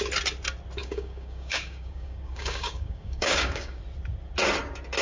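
Sharp metallic clacks and clinks at irregular intervals, about half a dozen, as small sheet-metal parts stripped from a fluorescent light fixture are handled, knocked together and dropped into a steel pot.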